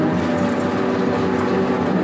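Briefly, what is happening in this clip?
John Deere 909JH feller buncher's diesel engine and hydraulics running steadily while working, heard from the cab.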